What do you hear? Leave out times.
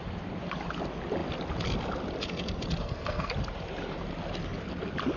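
Wind rumbling on the microphone over water lapping around a wading angler, with scattered short clicks and splashes as a hooked ladyfish is reeled to the surface and lifted out on a spinning reel.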